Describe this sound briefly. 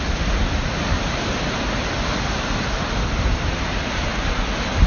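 Rough lake surf breaking against a concrete pier, a continuous wash of noise mixed with strong wind rumbling and buffeting on the microphone.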